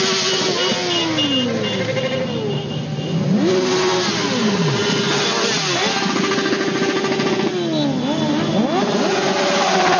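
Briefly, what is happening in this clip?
A column of motorcycles riding past one after another, engines revving and each one's pitch dropping away as it goes by, several overlapping at once.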